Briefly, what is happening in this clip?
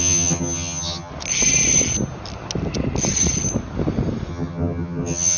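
Spinning reel being cranked in short spells, its gears whirring, while reeling in a hooked fish. Wind rumbles on the microphone underneath.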